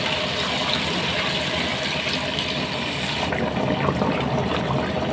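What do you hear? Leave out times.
Fish curry sizzling and bubbling in a pan on the stove, a steady hiss with a spatula stirring through it and a couple of sharp clicks.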